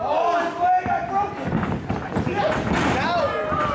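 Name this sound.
wrestling ring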